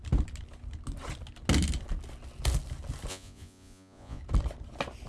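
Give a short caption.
Trading cards being flicked through and handled by hand: a run of irregular light clicks and rustles.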